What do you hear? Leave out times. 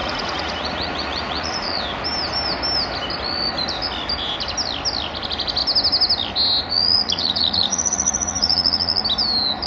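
Locomotive-hauled passenger train passing.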